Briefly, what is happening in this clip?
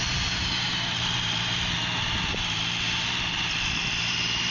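Diesel engines of a Cat D6K2 crawler dozer and a John Deere tractor pulling a scraper pan, running steadily under load while moving dirt.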